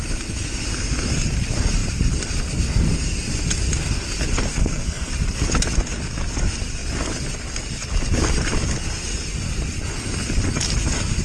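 Wind noise on the camera microphone and a Bird Aeris mountain bike's tyres running over a dirt trail, with occasional sharp knocks and rattles from the bike.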